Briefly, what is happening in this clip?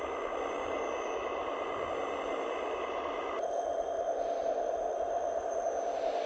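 Radio-controlled scale truck's sound module giving about seven reversing beeps over a steady engine sound.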